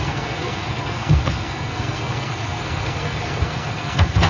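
A steady low rumble, like a motor or traffic running in the background, with a soft knock about a second in and two quick, sharper knocks near the end.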